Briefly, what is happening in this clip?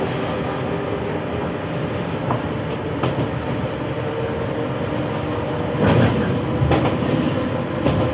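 SNCF Z 20500-series (Z2N) double-deck electric multiple unit standing still, its onboard equipment running with a steady hum and a held whine.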